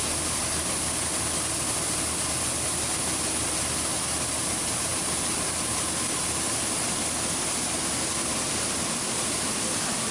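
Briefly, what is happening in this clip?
John Deere 4400 combine's engine running steadily.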